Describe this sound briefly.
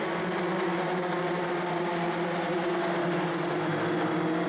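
Historic Formula 3 single-seater race cars running at speed, a loud steady engine drone whose pitch shifts only slightly.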